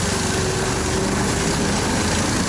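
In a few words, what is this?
engine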